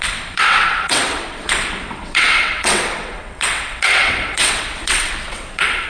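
A ping-pong ball knocked repeatedly with a paddle in a wall-ball warm-up: a steady run of sharp clicks, about two a second, each ringing out in the echoing hall.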